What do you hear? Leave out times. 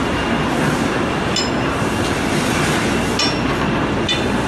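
Steady noise of factory machinery running, with about five short, sharp knocks or clinks scattered through it.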